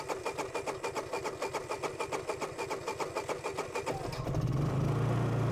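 Honda EU3000is inverter generator, running on propane through a tri-fuel conversion kit, cranking with a fast, even beat for about four seconds. It then catches about four seconds in and settles into a steady run.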